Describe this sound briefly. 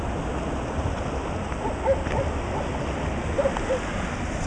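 Steady rush of floodwater flowing across a road, with many short hooting animal calls repeating throughout, often in pairs.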